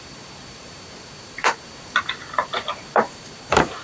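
Small plastic makeup compacts and packaging being handled: a sharp click about one and a half seconds in, a run of light ticks and taps, then a heavier knock near the end as something is set down.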